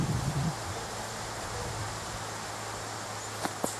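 A fiberglass measuring tape being handled over the top of a steel well casing: a brief low knock and rustle at the start, a faint steady low hum, and two light clicks near the end, over quiet outdoor background.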